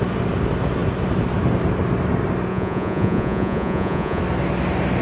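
Fishing boat's engine running steadily, a low even drone, under a steady hiss.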